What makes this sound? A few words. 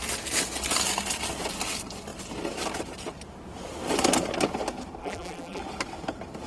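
paper wrapper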